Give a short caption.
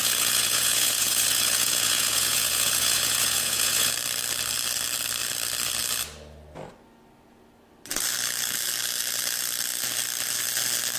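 Arc welding a practice T-joint in thin steel: the steady crackling sizzle of the welding arc.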